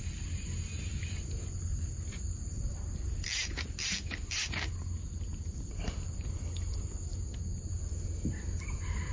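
Spinning fishing reel wound in three quick bursts a little before the middle, as a giant freshwater prawn is reeled up to the boat, over a steady high buzz.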